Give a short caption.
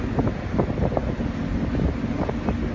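Strong storm wind buffeting the microphone and rough seas breaking and rushing along a boat's hull, with a steady low engine hum underneath.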